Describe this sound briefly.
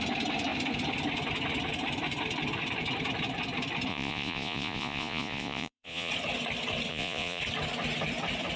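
Old tractor's diesel engine running steadily as the tractor drives through the field.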